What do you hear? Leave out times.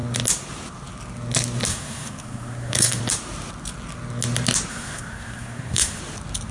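Homemade Jacob's ladder.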